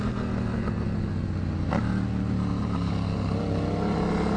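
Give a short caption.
Yamaha FZ-07's parallel-twin engine heard from the rider's seat, its revs rising and falling several times as the bike is ridden hard through bends, over a steady rush of wind.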